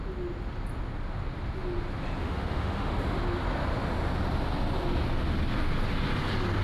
Ln., Chang’an W. Rd., Taipei City - The streets of the morning
The streets of the morning, traffic sounds, bird
Binaural recordings